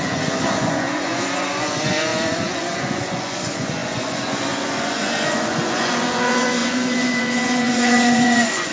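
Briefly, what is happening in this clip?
Several Rotax Max 125 cc two-stroke kart engines racing, their pitch climbing and dropping through the corners and holding high on the straights, with several karts overlapping as they pass.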